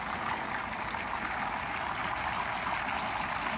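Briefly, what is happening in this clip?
Fountain water splashing steadily into a stone basin, a continuous even rush without breaks.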